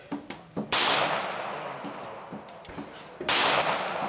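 Two shots from a suppressed .22 LR Ruger Mark II Target pistol, about two and a half seconds apart. Each is a sharp crack followed by a long echo that fades away.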